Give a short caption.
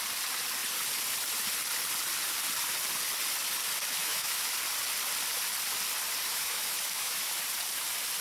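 Small waterfall: mineral spring water splashing steadily down stepped terraces into a shallow pool, an even rushing hiss.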